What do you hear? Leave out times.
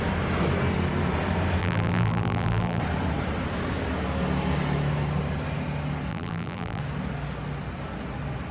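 Road traffic close by.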